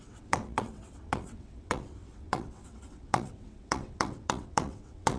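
Pen writing on a board: a run of sharp, irregular taps and short strokes, about two or three a second, over a faint low hum.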